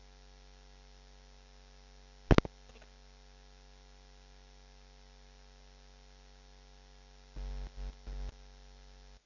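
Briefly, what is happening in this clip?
Steady electrical mains hum from the stage sound system.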